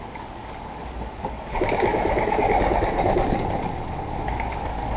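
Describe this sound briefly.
Domestic pigeons cooing in several spells, with scattered clicks in between.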